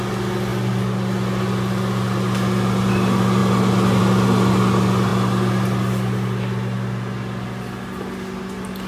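Built-in microwave oven running on a one-minute cycle: a steady electrical hum with a fan whirr, growing somewhat fainter toward the end.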